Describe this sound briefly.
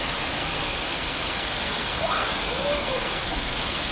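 Steady rush of water.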